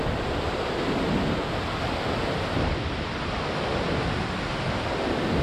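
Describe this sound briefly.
White water of a river waterfall and rapids, swollen with snowmelt, rushing in a steady roar, with irregular low rumbling swells that come and go.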